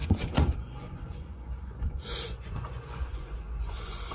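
Handling noise from a phone camera: two sharp knocks in the first second, then faint rustling and shuffling.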